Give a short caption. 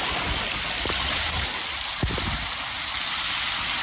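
Fast-flowing floodwater from an overflowing creek rushing past in a steady hiss.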